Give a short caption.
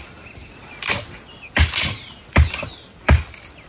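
Irregular sharp blows on wooden stakes, about a dozen, as scrap lath stakes for a tomato trellis are worked and set.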